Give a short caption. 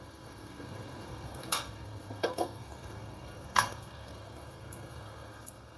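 A spatula scraping and knocking against an aluminium pot as cooked rice is tossed into stir-fried vegetables and egg for egg fried rice.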